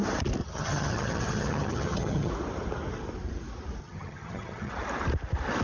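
Rushing water and air on the microphone during a ride down a water slide, ending in a splash into the pool about a second before the end.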